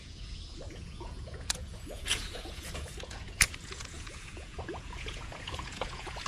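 Water gurgling and trickling in many small plops and drips, with a few sharp clicks, the loudest about three seconds in.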